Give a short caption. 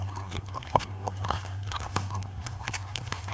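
Boxer-mix dogs chewing and crunching raw salmon heads, with irregular wet bites and bone crunches.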